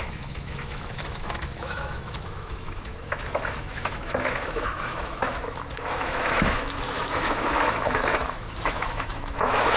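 An electric hot water cylinder being shifted by hand: irregular scrapes and knocks against the tank, with some water sounds.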